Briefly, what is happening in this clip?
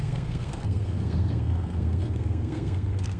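Hard plastic wheels of a rolling suitcase rattling and rumbling steadily over rough concrete, with occasional clicks as they cross cracks.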